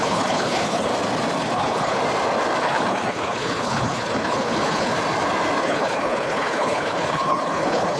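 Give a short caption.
Freight cars of a CSX manifest train rolling past at steady speed: continuous rumble and clatter of wheels on the rails, with faint high squeals from the wheels now and then.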